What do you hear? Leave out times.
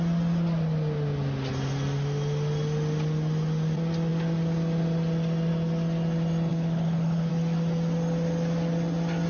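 Cherry harvesting machine running with a steady mechanical hum from its engine and hydraulic drive.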